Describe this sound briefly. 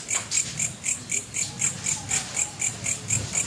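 Insects chirping in a steady, even rhythm of high-pitched pulses, with irregular soft knocks and rustles from pots and soil being handled close by.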